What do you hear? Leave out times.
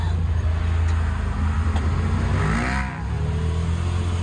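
Polaris RZR Pro XP side-by-side's turbocharged twin-cylinder engine running under load while off-roading.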